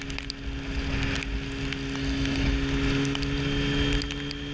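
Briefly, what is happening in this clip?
Sports motorcycle engine running at a steady cruising speed, with wind rumble and scattered sharp ticks.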